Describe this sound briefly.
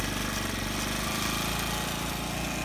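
Motorcycle engine running steadily at low revs as the bike rides along.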